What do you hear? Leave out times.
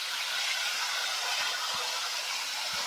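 Water pouring through a sluice opening in a mill weir, a steady rushing splash.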